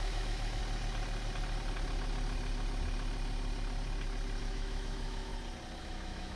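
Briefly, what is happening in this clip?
Volvo Penta inboard marine engine starting from cold.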